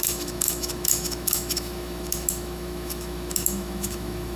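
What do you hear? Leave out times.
Everyman Grafton metal mechanical pencil's push-button clicked over and over, about twenty sharp clicks at an uneven pace, advancing the lead.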